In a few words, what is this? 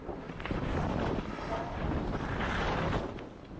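skis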